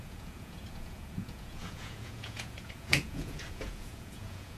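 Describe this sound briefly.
Light clicks and taps of dry-erase markers being handled at a whiteboard.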